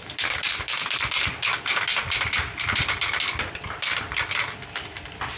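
Aerosol spray paint can being shaken, its mixing ball rattling in rapid sharp clacks, about five a second. The rattling stops about four and a half seconds in, with a few last clacks after.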